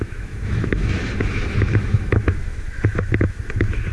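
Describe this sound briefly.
Wind rumbling and buffeting on a body-mounted action camera's microphone during a fast ski descent, with the skis hissing and scraping over snow.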